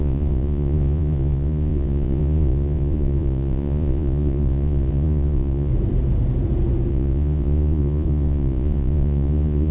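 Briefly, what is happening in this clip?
Steady low rumble of a car driving on a highway, heard from inside the cabin: road, tyre and engine noise with no distinct events.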